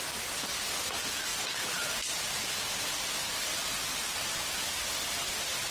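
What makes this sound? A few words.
footbridge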